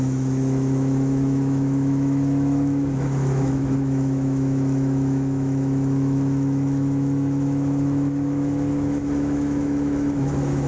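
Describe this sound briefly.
Ford Pinto race car's engine heard from inside the cabin, running hard at high, steady revs.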